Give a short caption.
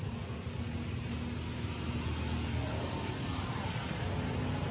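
Steady low rumbling background noise.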